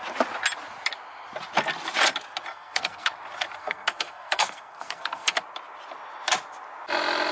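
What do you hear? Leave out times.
Plastic clips and lid of an engine air filter housing being unlatched and handled: a quick string of sharp clicks, snaps and knocks.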